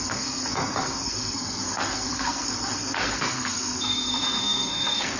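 Scattered light clinks and clacks of hand packing work (a spoon against a bowl, pouches handled, a hand impulse sealer's arm pressed down) over a steady background hum. A thin high beep about three and a half seconds in lasts just over a second.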